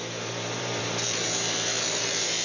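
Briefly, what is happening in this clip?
Electric buffer's cloth buffing wheel running with a steady motor hum while steel pliers are pressed against it, the buff rubbing the metal with green polishing compound.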